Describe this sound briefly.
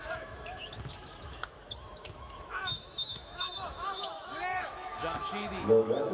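Basketball game in play in an arena: a ball bouncing on the hardwood court, with quick sharp strikes and squeaks, and voices and crowd noise echoing in the hall.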